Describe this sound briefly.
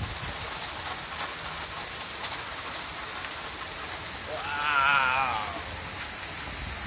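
Heavy rain pouring down steadily in a violent thunderstorm.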